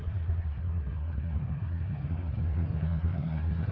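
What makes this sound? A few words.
aircraft engine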